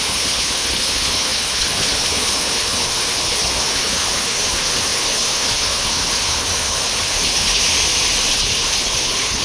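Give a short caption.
Steady rushing of an artificial rockwork waterfall and the water running below it, a constant loud hiss with no break.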